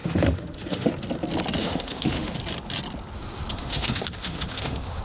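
Boots scuffing and crunching over a frost-iced boat deck, with clothing rustling close by and scattered light clicks and knocks.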